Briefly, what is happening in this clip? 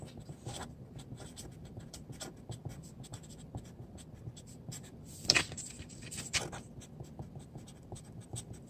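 Felt-tip marker pen writing on a sheet of paper on a hard countertop: a run of short, light scratching strokes.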